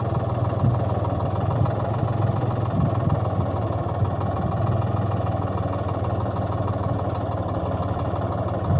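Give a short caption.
A tractor engine idling steadily, with a few brief louder clicks over it.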